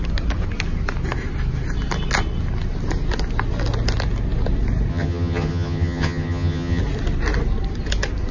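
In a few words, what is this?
biscuit wrapper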